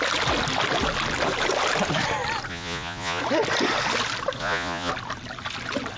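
Swimming-pool water splashing and sloshing as a person surfaces and moves about in it, with water streaming and dripping off him, and a brief louder sound about three seconds in.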